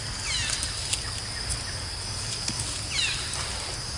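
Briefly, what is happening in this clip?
Outdoor ambience: a steady high-pitched insect drone over a low rumble, with scattered short rustles and clicks.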